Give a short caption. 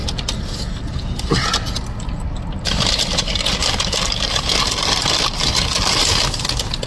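Paper fast-food bag rustling and crinkling as it is handled, in two spells with a quieter gap between them.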